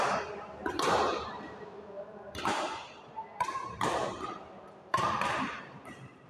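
Badminton rackets striking a shuttlecock in a doubles rally: about five sharp hits a second or so apart, each echoing in the big hall.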